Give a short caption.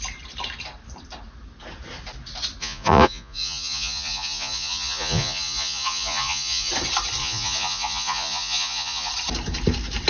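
Small kitchen sounds: a sharp clink of dishware.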